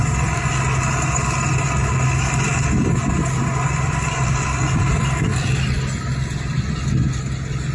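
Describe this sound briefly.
Combine harvester running steadily while harvesting sunflowers: a constant low engine drone overlaid with the steady whine of its threshing machinery. A few brief low bumps stand out.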